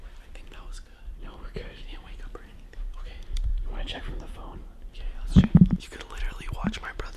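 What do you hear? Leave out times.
Hushed whispering voices.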